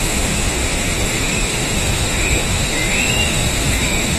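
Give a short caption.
Rainforest ambience: a steady chorus of insects holding several high tones over a constant hiss.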